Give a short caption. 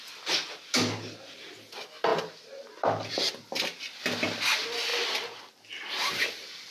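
Irregular rustling and rubbing from fresh coriander leaves being handled in a small plastic box, with a few soft knocks as the box is moved.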